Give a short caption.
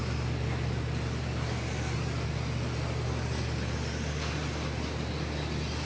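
Radio-controlled stock trucks racing on a dirt track, their faint motor whine and tyre noise over a steady low hum that does not change.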